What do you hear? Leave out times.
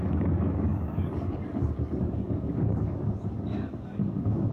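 A long roll of thunder.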